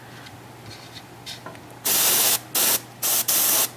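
Gravity-feed airbrush spraying thinned paint in several short hissing spurts, starting about halfway through after a quieter first half.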